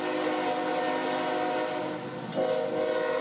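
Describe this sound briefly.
Multi-note air horn of a Norfolk Southern diesel freight locomotive, sounded in two rounds of long, long, short, long blasts, the grade-crossing signal.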